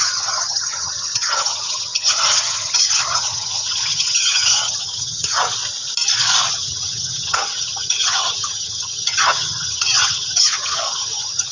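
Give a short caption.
Chicken pieces sizzling in hot oil in a karahi, with a steady hiss.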